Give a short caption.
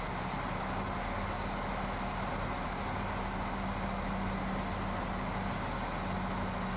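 Diesel train engine running steadily while standing.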